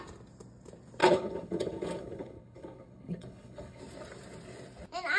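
Seasoned sweet potato pieces tipped from a stainless steel bowl into an air fryer basket: a sudden clatter of pieces and bowl against the basket about one and a half seconds in, a second of rattling, then quieter scraping and rubbing.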